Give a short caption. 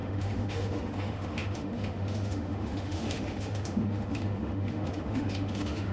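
Felt-tip sketch pen making quick short strokes and dots on paper: an irregular run of small scratchy ticks, over a steady low hum.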